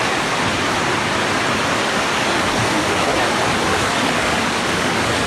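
River water rushing steadily over stones and rock ledges in a narrow limestone gorge.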